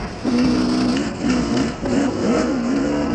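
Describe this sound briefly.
Dirt bike engine heard up close from an onboard camera, its pitch climbing and dropping again and again as the rider works the throttle and shifts gears at speed.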